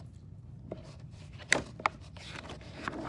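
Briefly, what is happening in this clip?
A picture book's paper page being turned by hand.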